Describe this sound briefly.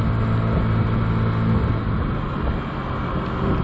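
A 2007 Honda Ruckus scooter's 49cc four-stroke single-cylinder engine running at a steady pace while riding.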